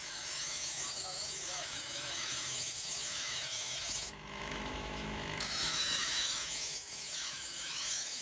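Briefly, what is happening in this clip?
Bench grinder's abrasive wheel grinding a steel knife blade: a loud, steady, high-pitched rasp.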